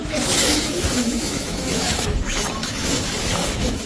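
Handling noise: cloth and skin rubbing and brushing over the camera's microphone in a run of irregular rustles as the camera is pushed about and swung around.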